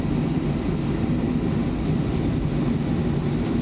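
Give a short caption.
Cabin noise of a Boeing 737-300 moving on the ground after landing: its CFM56 engines running at low thrust, a steady drone with a low hum under rushing air noise.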